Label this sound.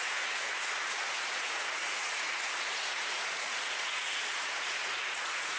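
applause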